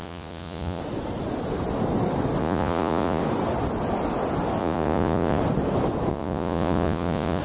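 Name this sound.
ocean waves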